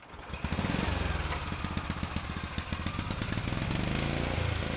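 Tecumseh single-cylinder snowblower engine on a garden race tractor starting cold on full choke. It catches straight away and builds into fast, loud firing through an open upright exhaust pipe. It revs up and down in the middle, then settles into steady running.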